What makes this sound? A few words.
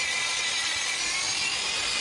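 polisher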